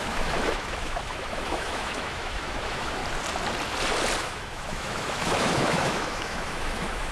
North Avenue Beach, Chicago - North Avenue Beach, waves